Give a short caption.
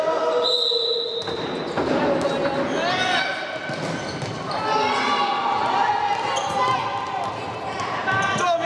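A handball bouncing on a wooden gym floor during youth handball play, with repeated thuds under continuous shouting from children and spectators. All of it echoes in a large sports hall.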